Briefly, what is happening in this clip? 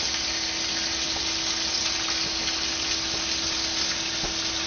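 Thin pork loin slices sizzling in sesame oil in a frying pan, a steady hiss, with a steady low hum underneath.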